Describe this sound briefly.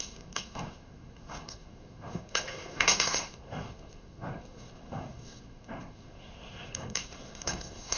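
Handling of small plastic Lego pieces: scattered light clicks and taps as parts are fitted to a Lego model engine block.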